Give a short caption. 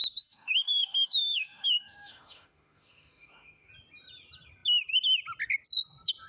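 Oriental magpie-robin (kacer) singing.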